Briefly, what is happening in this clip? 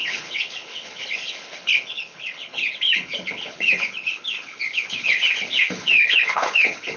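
A brood of young chicks peeping continuously, many short high chirps overlapping without a break, with occasional rustles and scuffles among them.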